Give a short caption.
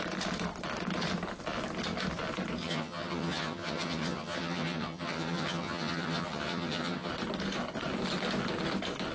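Nineteenth-century wooden treadle spinning wheel running.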